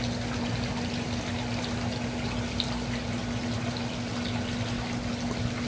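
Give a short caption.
Steady rushing background noise with a constant low hum underneath, and a few faint ticks.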